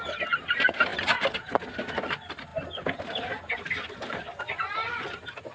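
Chickens clucking, many short calls one after another, with scattered sharp knocks among them.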